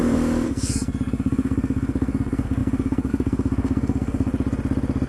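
Yamaha Raptor 700R quad's single-cylinder four-stroke engine slowing as the quad comes to a stop, then idling with a steady, rapid pulse.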